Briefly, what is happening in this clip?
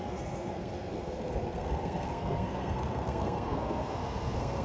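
On-board sound of an electric go-kart driving at speed on an indoor track: a loud, steady rumble of the kart and its tyres on the smooth floor.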